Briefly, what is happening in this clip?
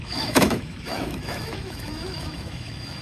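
1/10-scale FMS FCX10 LC80 RC crawler with a brushless motor crawling over rocks, its motor and drivetrain whirring with a pitch that rises and falls with the throttle.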